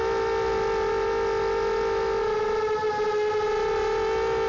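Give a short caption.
Mini 250 quadcopter's four brushless motors and propellers whining in flight, picked up by its onboard camera.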